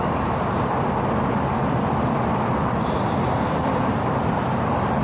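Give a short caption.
Honeybees buzzing at a hive entrance, a steady dense hum of many wings as bees fly in and out.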